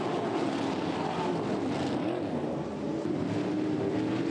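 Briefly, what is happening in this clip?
A field of winged dirt-track sprint cars racing, their V8 engines running hard, the pitch rising and falling as cars pass and go round the track.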